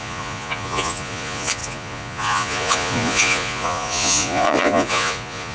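Light clinks and knocks of utensils against dishes or cookware, with some rustling: sharp clinks about once a second, the loudest two close together near the end.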